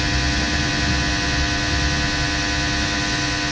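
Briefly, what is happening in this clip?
Steady electrical buzz: an even hum with a buzzing edge that holds unchanged throughout.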